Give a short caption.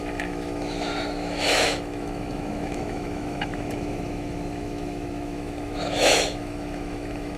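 2.5-ton Ruud Achiever RP14 heat pump outdoor unit running in its defrost cycle, a steady hum with several steady tones.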